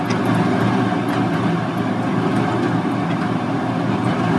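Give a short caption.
Steady low background hum with a few faint, light ticks scattered through it.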